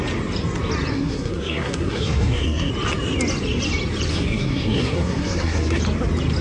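Birds chirping over a steady low background rumble, with one short low thump about two seconds in.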